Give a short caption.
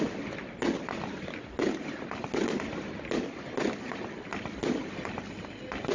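Aerial fireworks being fired.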